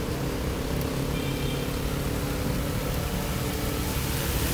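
Steady rushing noise of wind over the microphone and bike tyres hissing on a rain-soaked road while riding, with a faint low hum underneath; the hiss swells near the end.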